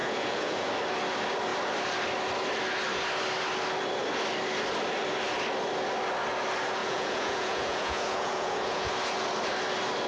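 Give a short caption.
Electric hand dryer running at full speed: a loud, steady rush of air with a constant motor hum.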